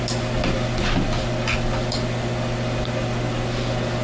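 A handful of faint, irregular computer mouse clicks over a steady low electrical hum.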